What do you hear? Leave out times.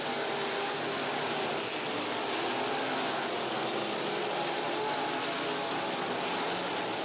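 IMCA Sport Mod dirt-track race cars' V8 engines running hard at racing speed, several cars at once, a loud steady engine noise with the pitch shifting slightly as they go around the oval.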